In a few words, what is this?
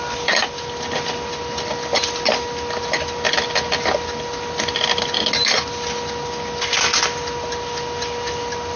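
hammer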